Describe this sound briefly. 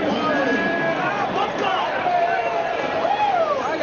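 Several men's voices shouting and whooping over one another as a baseball team cheers in the dugout, with a low crowd murmur underneath.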